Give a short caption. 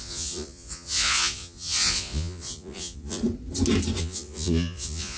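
Hand rubbing finish onto a wooden knife handle against the workbench: a run of irregular short rubbing strokes, with a few light knocks as the knife shifts on the bench.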